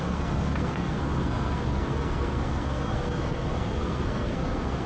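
Motorcycle engine running at a steady cruising speed, heard from a camera mounted on the bike, with wind and road noise rushing over the microphone.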